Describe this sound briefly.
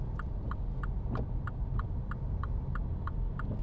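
A car's turn indicator ticking at an even pace, heard from inside the cabin over the low hum of the engine idling with the car stationary.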